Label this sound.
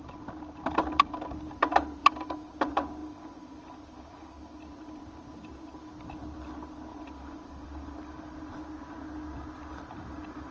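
bicycle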